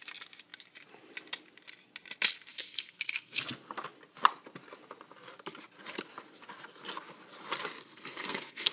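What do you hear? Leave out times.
Clear plastic wrapping on toy train cars crinkling and rustling as it is handled and pulled at, in irregular crackles and small clicks.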